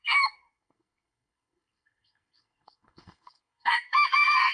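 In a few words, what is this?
junglefowl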